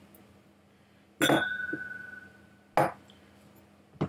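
Glassware clinking: one glass strike about one and a half seconds in that rings on clearly for over a second, then a short, sharp knock about three seconds in.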